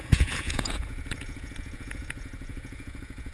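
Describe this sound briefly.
Yamaha Raptor 700 quad's single-cylinder engine running on a dirt track.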